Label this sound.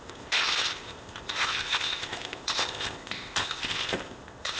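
soil scraping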